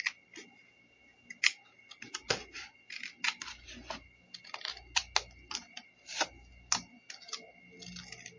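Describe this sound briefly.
Scissors cutting a sheet of patterned paper.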